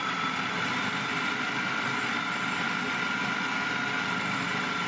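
Food processor running steadily at full speed with a constant motor whine, chopping oats, soaked dates, cashew butter and cocoa powder into a dough.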